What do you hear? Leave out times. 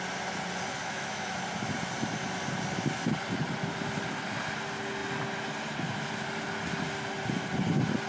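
A boatyard travel lift's diesel engine running steadily as its slings hoist a sailboat out of the water.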